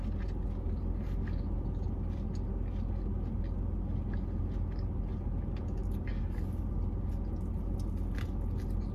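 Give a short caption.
A person chewing and biting into a hamburger, with scattered soft mouth clicks, over a steady low hum.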